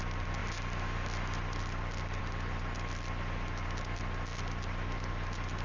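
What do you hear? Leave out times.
Steady static-like hiss over a low, even hum in a Luscombe light aircraft's cabin, with the engine pulled back to idle for a simulated engine-out glide. A faint steady tone sits above the hum, and there is no change in the engine's sound.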